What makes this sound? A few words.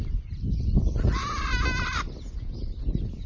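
goat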